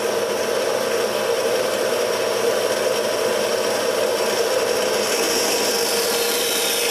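Harbor Freight horizontal metal-cutting band saw running steadily as its blade cuts through aluminum 2x2 square tube on a test cut. Near the end a high whine slides steadily down in pitch.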